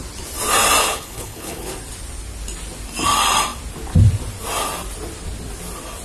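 A man breathing hard through sit-ups, with a forceful breath about every two and a half seconds. There is one soft thump about three and a half seconds in.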